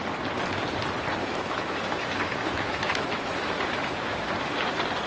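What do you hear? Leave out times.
Steady rain falling: an even hiss dotted with small drop ticks, with no change in strength.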